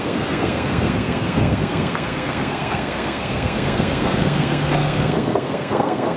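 Gulfstream business jet on final approach with gear down, its two rear-mounted turbofans making a steady jet noise, mixed with heavy wind buffeting on the microphone.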